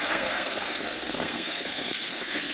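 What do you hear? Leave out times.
Steady background hiss with a faint high whine, broken by a few light clicks and taps as a wire and hand tools are handled under the hood.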